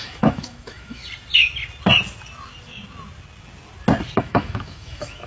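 Sharp short knocks and clicks, about seven of them at irregular spacing, three standing out louder, with faint bird chirps in the background.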